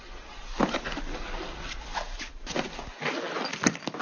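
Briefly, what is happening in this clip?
A black soft-sided suitcase being packed and zipped shut: clothes rustling, zipper runs and small clicks and knocks of handling, coming in several short bursts.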